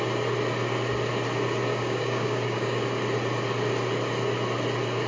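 Steady low hum with an even hiss from a running ventilation fan.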